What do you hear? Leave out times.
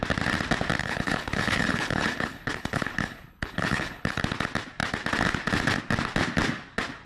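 A chain of Spanish-style firecrackers (Truenos and Trueninos) going off.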